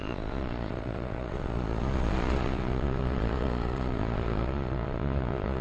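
Paramotor engine running steadily in flight, getting a little louder about two seconds in, its pitch wavering slightly.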